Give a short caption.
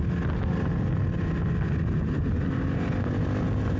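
1998 Honda XR650L's air-cooled single-cylinder engine running steadily under way at road speed.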